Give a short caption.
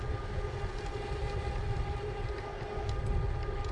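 Electric bike's motor whining at a steady pitch while riding at constant speed, over a low rumble of wind on the microphone.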